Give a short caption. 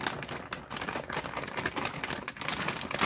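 Peas poured from a plastic bag into a plastic bowl: the bag crinkling and the peas clicking and rattling as they drop in a quick run of small ticks.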